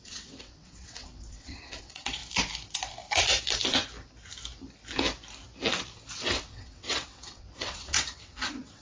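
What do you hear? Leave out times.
Close-up eating sounds: crisp, crunchy bites and wet chewing of crispy fried chicken and raw vegetables, in irregular bursts of crackling.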